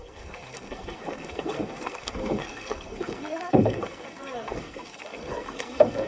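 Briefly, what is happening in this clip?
Paddle strokes and water washing along the hull of a large canoe paddled by several people, with wind on the microphone.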